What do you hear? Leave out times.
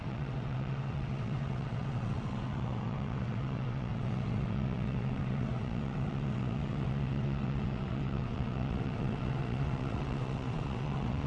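Yamaha MT-10's crossplane inline-four engine running at fairly steady revs while riding, heard from an onboard camera over a steady rush of wind and road noise.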